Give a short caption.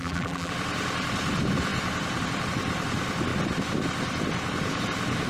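Case 4-390 four-cylinder diesel engine of a 1992 Case 580 Super K backhoe running steadily while the front loader is worked, with a few sharp knocks scattered through.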